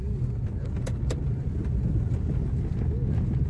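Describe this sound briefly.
Car driving over a rough, rutted dirt road, heard from inside the cabin.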